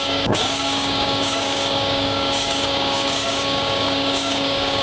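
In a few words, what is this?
table saw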